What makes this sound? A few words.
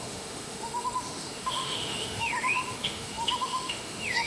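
owl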